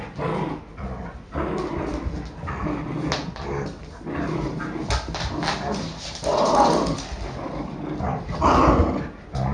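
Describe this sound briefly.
A Rottweiler puppy and a Maltese cross growling and barking in irregular short bursts as they play tug-of-war over a toy.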